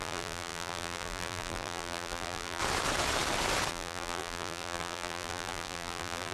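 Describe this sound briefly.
Rain falling on a nylon tent rain fly, heard from inside the sealed tent.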